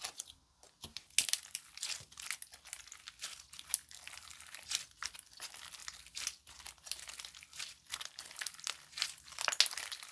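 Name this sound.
slime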